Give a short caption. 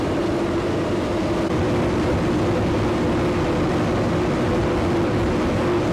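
Twin 400 hp Mercury outboard motors running at high speed, a steady drone over loud rushing wind and water noise.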